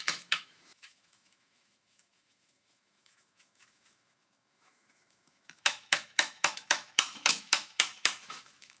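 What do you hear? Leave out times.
Hand tools clicking and clinking against rusty metal parts of a motorcycle frame during disassembly: scattered single sharp clicks.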